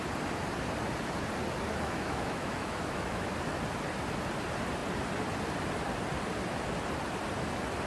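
Waterfall: a steady, loud rush of falling water heard close to the falls. It cuts off abruptly near the end, leaving a much quieter outdoor background.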